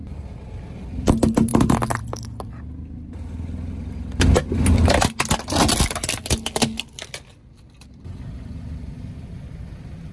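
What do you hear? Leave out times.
A car tyre rolling slowly over objects on asphalt and crushing them one after another, among them water-filled balloons and rubber gloves. There is a series of sudden loud bursts, cracks and splashes over a low tyre and engine rumble.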